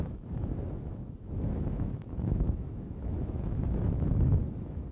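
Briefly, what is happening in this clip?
Soft brush stroked directly over a pair of Behringer C-2 condenser microphones, giving muffled, rumbling swishes that swell and fade in slow, irregular strokes.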